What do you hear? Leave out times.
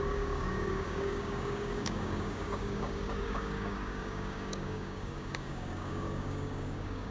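FPV drone's motors and propellers buzzing, the pitch rising and falling as the throttle changes.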